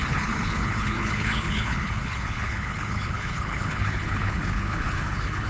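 Distant truck engines: a steady low rumble with no sharp sounds.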